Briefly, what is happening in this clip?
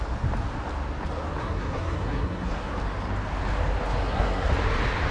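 A runner's footsteps in running shoes on city pavement.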